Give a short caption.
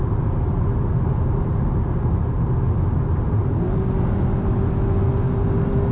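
Hyundai Sonata driving at a steady pace: a continuous low rumble of road and running noise.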